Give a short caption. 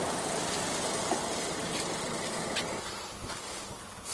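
A road vehicle passing by.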